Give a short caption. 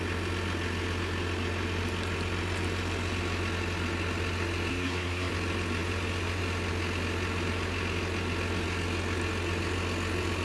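Claas Jaguar 970 forage harvester, its MAN V8 engine and chopper running at a steady pitch while chopping maize, together with the tractor and trailer driving alongside: a constant deep engine drone.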